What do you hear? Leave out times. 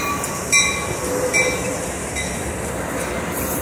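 Amtrak Pacific Surfliner train sounding two short horn blasts as it approaches.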